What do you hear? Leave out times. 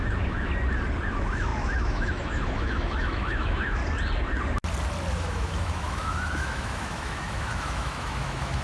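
A distant emergency-vehicle siren.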